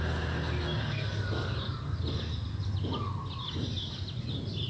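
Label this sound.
vehicle and birds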